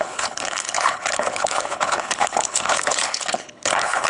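Wrapped hockey trading card packs crinkling and crackling as they are handled and shuffled by hand, with a brief pause about three-quarters of the way through.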